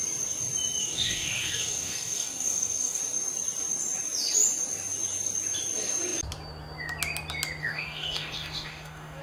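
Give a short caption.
Red-bellied woodpecker pecking at tree bark: irregular sharp taps.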